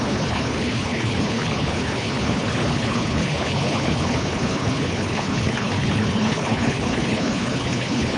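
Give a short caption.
Floodwater rushing along a street channel, a steady loud rumble, with vehicles splashing through the flood.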